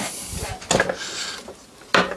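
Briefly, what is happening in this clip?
Pull cord and steel tension spring being levered onto a Hayter mower's height-adjustment bar.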